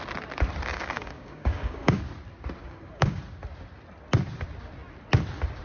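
Fireworks display: aerial shells bursting with sharp bangs about once a second, each trailed by a short low rumble.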